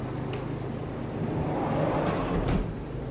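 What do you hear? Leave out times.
A vehicle engine running with a steady low hum, with a few light clicks and knocks over it.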